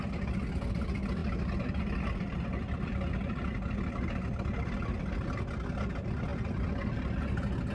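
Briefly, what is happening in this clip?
Motorboat engines running at slow, idle-speed pace, a steady low rumble.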